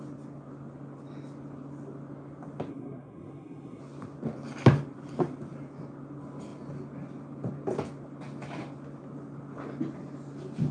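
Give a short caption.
Kitchen clatter as plastic containers and kitchen items are handled.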